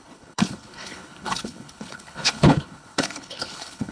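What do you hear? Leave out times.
Hands kneading a soft yeast dough in a stainless steel bowl: irregular wet squelches and dull thumps as the dough is pressed, folded and pushed against the bowl.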